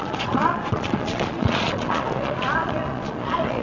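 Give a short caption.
Outdoor pickup basketball game: players' voices calling out across the court, with the ball repeatedly bouncing on the pavement and footsteps of running players.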